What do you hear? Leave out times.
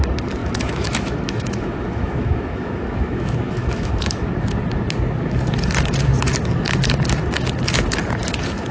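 Plastic snack packets crinkling and crackling as they are handled and turned over in the hands, in irregular sharp crackles.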